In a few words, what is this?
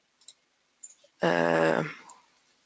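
mouse click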